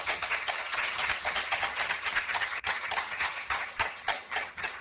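Audience applauding, many people clapping, with a momentary cut-out in the recording about two and a half seconds in.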